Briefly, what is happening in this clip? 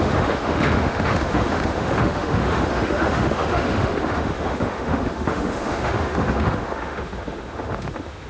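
Wind rushing over the microphone of a rider on a Yamaha R15 V4 motorcycle, with the bike's engine and road noise beneath.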